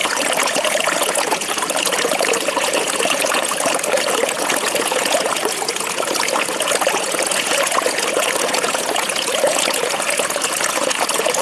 The brook flows into the river Solza, Severodvinsk, Russia - The brook flows into the river Solza
The brook flows into the river Solza.
Recorded on Zoom H4n.
Журчание ручья впадающего в реку Солзу.